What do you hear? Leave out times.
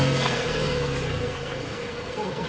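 Road and engine noise of a moving car with a steady hum.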